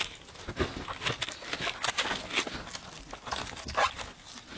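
Thin plastic protective film being peeled off a set-top box's casing, crinkling and crackling unevenly as it tears free.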